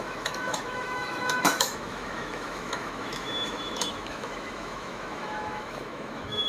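Small clicks and taps of a plastic oil bottle's nozzle and fingers against the metal parts of an old Pfaff sewing machine's needle-bar mechanism during oiling, with a few short high squeaks; a cluster of sharper clicks comes a little under two seconds in.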